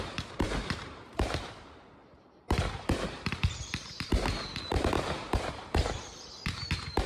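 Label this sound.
fireworks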